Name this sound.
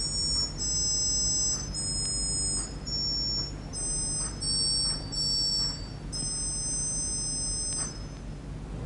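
pipe organ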